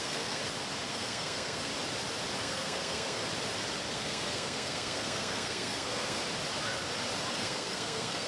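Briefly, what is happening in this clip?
Minoo Falls, a tall waterfall plunging into its pool, making a steady, loud rush of falling water.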